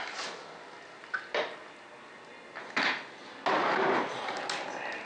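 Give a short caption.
A quick run of five sharp taps.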